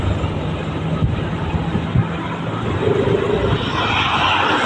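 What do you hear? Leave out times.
Steady engine and road noise of a car driving on a highway.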